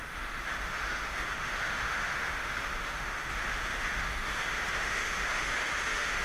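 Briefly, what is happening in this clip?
Steady rush of wind over the microphone of a camera on a bicycle speeding downhill, with low tyre and road rumble beneath. It swells and eases a few times.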